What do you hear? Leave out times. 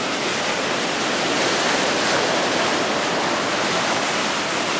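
Ocean surf breaking and washing up the beach: a steady rushing that swells and eases slowly.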